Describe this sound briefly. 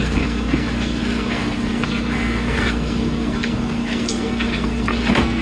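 Eating sounds: faint chewing and a few small clicks and crunches as food is picked from cardboard pizza boxes, over a steady low hum.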